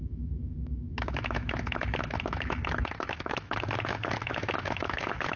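Applause: many hands clapping, starting suddenly about half a second in after a faint low hum and continuing steadily.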